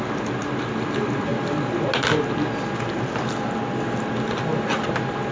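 Small clicks and soft wet handling sounds of a knife cutting into a raw whole chicken on a plastic cutting board, with one sharp knock about two seconds in, over a faint steady hum.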